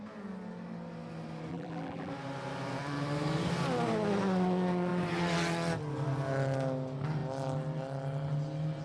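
A pack of folkrace hatchback race cars on a dirt track, engines revving hard. They grow louder as they come on, are loudest about five seconds in as they pass close by, and the engine note falls and drops off suddenly near six seconds. After that the engines run on further away through the bend.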